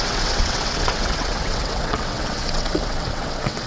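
Batter-coated cempedak fritters deep-frying in a wok of hot oil: a steady sizzling and bubbling with a few small pops. The sound drops out for an instant near the end.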